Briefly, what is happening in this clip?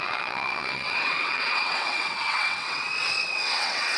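Lockheed Martin F-35A's single Pratt & Whitney F135 turbofan on a low, gear-down approach: jet roar with a steady high-pitched whine, and a swishing, phasing sweep as it passes overhead.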